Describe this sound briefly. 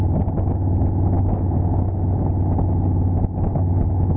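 Motorcycle engine running at road speed with wind rushing over a helmet-mounted microphone.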